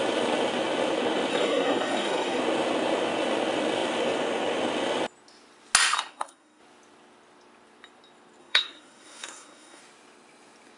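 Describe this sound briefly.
Propane burner firing into a homemade coffee-can forge.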